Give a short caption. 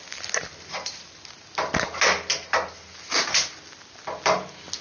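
Metal wrench clicking and scraping on a brass ball valve and its threaded fitting as the valve is tightened, a series of irregular sharp clicks and knocks.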